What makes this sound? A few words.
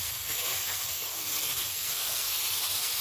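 straw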